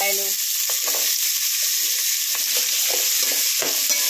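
Chopped vegetables and peanuts sizzling in hot oil in a metal pot, with a metal spatula stirring and scraping against the pot bottom at irregular moments. They are being fried (vegetable tempering for upma).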